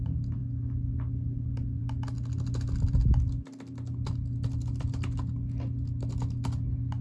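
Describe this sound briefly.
Typing on an iBook clamshell's keyboard.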